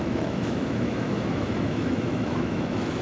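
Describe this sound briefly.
A train passing close by: a loud, steady rumble of wheels on rails.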